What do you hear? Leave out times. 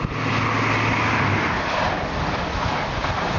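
High Speed Train with Class 43 diesel power cars passing at speed: a low diesel engine note.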